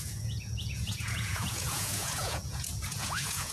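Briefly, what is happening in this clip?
Nylon tent fabric rustling and crinkling in bursts as a dome tent is pulled down, folded and bagged, with steps on dry leaf litter. A few short bird chirps and a steady high-pitched tone sit behind it.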